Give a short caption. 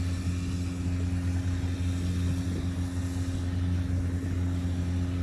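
An engine running steadily at a constant speed, a low even hum that holds its pitch throughout.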